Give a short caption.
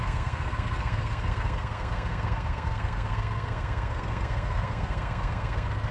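Small petrol engine of a Frontier OS27 portable bandsaw mill running steadily.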